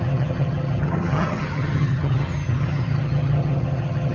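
Duramax 6.6-litre V8 turbo-diesel, DPF-deleted and exhausting through a stack, idling cold just after a cold start. About half a second in it revs once, quickly rising and falling back to idle over about a second and a half, and a high whistle falls in pitch as the revs drop.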